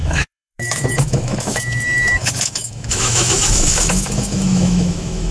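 Car keys jangling on the ignition key ring of a Toyota Vios, with a click at the start and two short high beeps about a half and one and a half seconds in.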